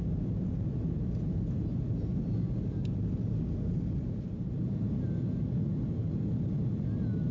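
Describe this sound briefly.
Steady jet cabin noise inside an Airbus A330-300 climbing out: a deep, even rush of Rolls-Royce Trent 772B engines and airflow.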